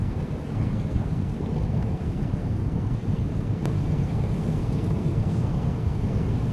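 Boeing 777-200 cabin noise heard from a window seat on final approach: a steady, loud, low rumble of engines and airflow.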